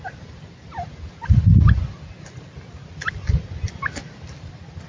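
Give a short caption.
Grey francolin giving soft, short clucking notes at scattered intervals, each a brief falling note.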